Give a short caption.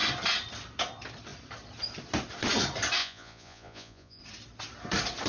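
Boxing gloves striking a hanging punching bag in quick combinations: about six bursts of several rapid blows, with short pauses between them.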